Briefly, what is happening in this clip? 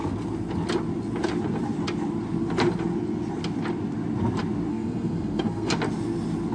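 JCB 3DX backhoe loader's diesel engine running steadily under load while the backhoe digs, with many sharp clacks of the steel bucket and stones knocking against rock scattered through it.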